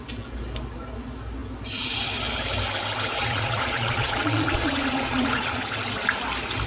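Tel pitha batter poured into hot oil in a karahi starts sizzling suddenly about two seconds in, then keeps up a steady frying hiss as the fritter puffs and cooks.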